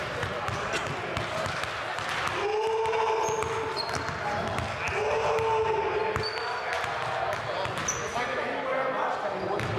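A basketball bouncing on a hardwood gym floor as a player dribbles at the free-throw line, with people's voices in the gym.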